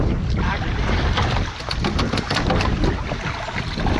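Wind buffeting the microphone over water sloshing against a small boat's hull, with scattered small clicks and knocks.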